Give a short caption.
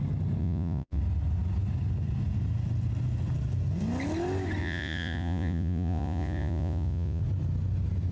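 Loud, deep exhaust rumble of classic muscle cars, with engines revved up in rising surges as the cars accelerate away.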